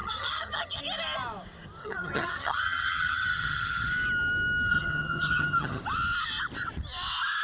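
Women's excited laughing and shrieks on a reverse-bungee slingshot ride, then, about two and a half seconds in, one long high scream held for about three seconds as the ride flings them upward, with a low rush of wind on the microphone. A shorter scream follows near the end.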